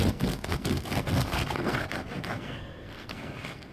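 Knife sawing down through the crisp crust of a sourdough loaf onto a wooden cutting board: a rapid run of short, scratchy crackles that fades about two and a half seconds in.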